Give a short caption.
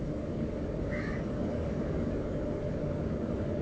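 Passenger train arriving along the platform.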